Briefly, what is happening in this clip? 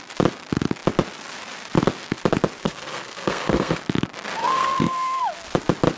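Fireworks firing in a barrage.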